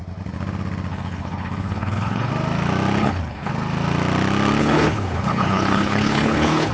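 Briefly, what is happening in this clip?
Suzuki DL650 V-Strom's 645 cc V-twin through its stock silencer, running at low revs.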